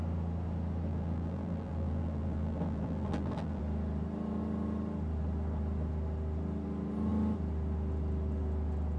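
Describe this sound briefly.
Cammed LS-family V8 of a single-cab Chevrolet Silverado, heard from inside the cab, running with a steady drone at freeway cruise.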